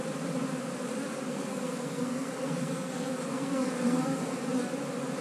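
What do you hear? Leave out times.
Honey bees buzzing around an opened hive during an inspection, a steady hum.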